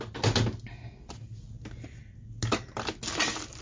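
Clear plastic packaging crinkling and rustling in short bursts as a small metal cutting die is handled, loudest about half a second in and again past the middle.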